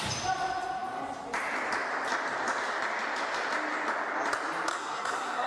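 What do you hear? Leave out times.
Table tennis rally.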